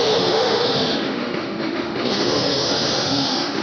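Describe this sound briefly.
Motorcycle engine revving hard in about four rising and falling surges, with short dips between them, inside a wooden wall-of-death drum.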